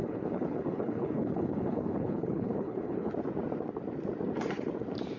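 Britânia Turbo B400 40 cm fan running at its lowest speed: a steady rush of air, with the airflow buffeting the microphone. A brief faint rustle comes about four and a half seconds in.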